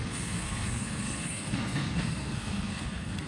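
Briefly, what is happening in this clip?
Intermodal freight cars carrying trailers and containers rolling past close by: a steady low rumble of steel wheels on rail with repeated clicks and knocks over the joints, and thin high-pitched wheel squeal coming and going.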